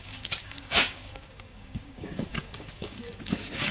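Sarees in their wrapping being handled: a few soft knocks, the sharpest about a second in, then crinkling and rustling that builds near the end.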